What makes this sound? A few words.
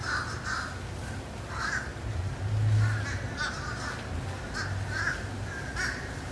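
bird flock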